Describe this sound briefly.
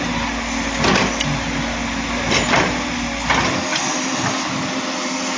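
Escorts backhoe loader's diesel engine running steadily as it works soil, with a few sharp clanks from the bucket and arm.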